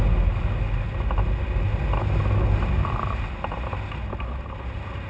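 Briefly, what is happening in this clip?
Airflow buffeting the microphone of a camera mounted on a hang glider in flight.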